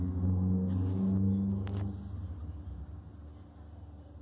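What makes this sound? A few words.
motor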